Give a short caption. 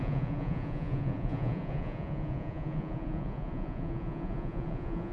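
A Sotetsu 8000 series electric train running: the whining tones of its Hitachi GTO-VVVF inverter and traction motors shift in pitch over a rumble of wheels on rail.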